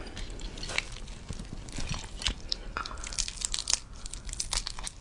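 Shell of a large red shrimp (red devil shrimp) crackling and snapping as fingers pull it apart and peel it, in irregular crackles with a louder snap about two seconds in.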